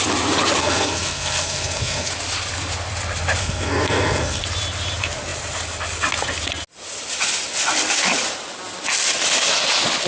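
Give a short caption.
Bordoodle puppies scampering and tussling in dry grass, with a steady rustle of paws and bodies, now and then crying out.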